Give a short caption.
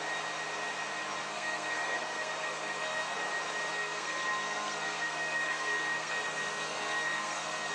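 Steady loud rush of a large drum fan running throughout.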